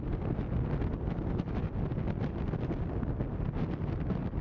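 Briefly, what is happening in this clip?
Car driving at highway speed, heard as a steady, deep rush of wind buffeting the microphone together with tyre and road noise.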